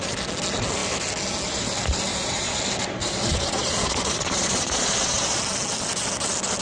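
A housefly stuck on its back, spinning as its wings beat: a faint, steady buzzing hiss, with a few faint ticks.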